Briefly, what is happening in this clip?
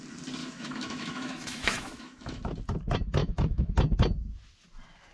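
Hot chaga tea being sipped and slurped from a cup.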